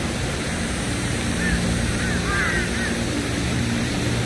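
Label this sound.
bird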